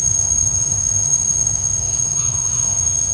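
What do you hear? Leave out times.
Steady, high-pitched drone of insects that does not let up. Faint short chirps come and go now and then, over a low rumble.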